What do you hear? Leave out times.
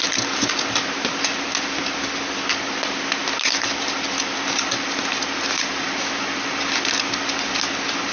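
Light, irregular clicks and taps of fingers handling small paper sleeves and miniature pieces on a cardboard board.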